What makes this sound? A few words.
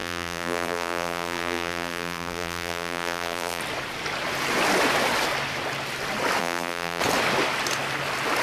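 waves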